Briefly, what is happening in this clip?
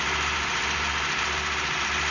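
Passenger train coaches rolling slowly along the rails as the train comes to a stop, steel wheels squealing in thin high tones.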